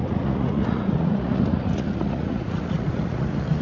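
Wind buffeting the microphone over the wash of sea waves around a small inflatable boat, steady throughout.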